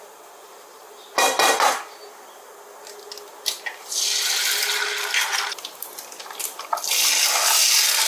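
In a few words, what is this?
frying pan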